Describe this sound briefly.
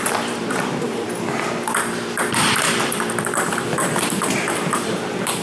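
Badminton rally: irregular sharp cracks of rackets hitting the shuttlecock.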